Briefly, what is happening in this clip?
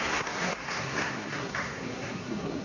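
Audience applauding, many hands clapping at once.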